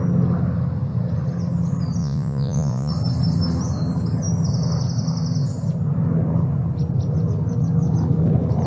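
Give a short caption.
Recorded birdsong.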